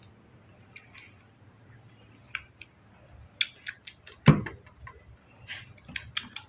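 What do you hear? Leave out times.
Scattered light taps, scuffs and clicks of a baby monkey scrambling over a man's shoulder and clothes and pawing at a wall.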